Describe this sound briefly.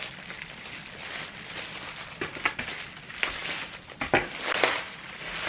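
Plastic mailer bag and plastic wrapping crinkling and rustling as a package is torn open and unwrapped, in long stretches, with a few sharp knocks and clicks of items being handled and set down on a table.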